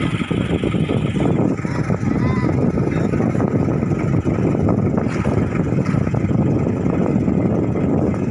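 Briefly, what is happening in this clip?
Outrigger fishing boat's engine running steadily, with voices faintly heard over it; the noise dips briefly a few times.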